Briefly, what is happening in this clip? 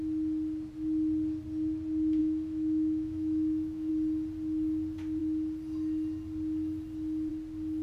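Singing bowls ringing: a long, steady low tone that swells and fades in slow, regular pulses.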